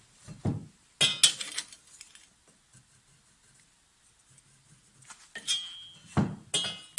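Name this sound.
angle grinder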